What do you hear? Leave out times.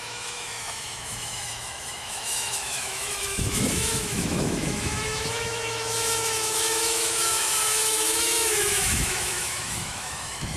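Walkera F210 racing quadcopter flying, its brushless motors and propellers whining in tones that swoop up and down with the throttle.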